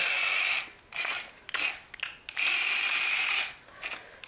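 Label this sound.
toy truck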